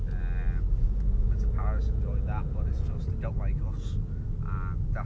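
Steady low rumble of a taxi's engine and road noise heard from inside the cabin while driving, with short bits of voice over it.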